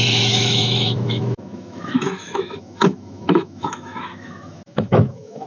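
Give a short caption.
Hands working a car's interior controls and storage tray.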